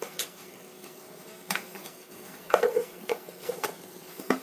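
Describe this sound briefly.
Hard plastic clicks and knocks as a food chopper's lid and motor unit are fitted onto its bowl.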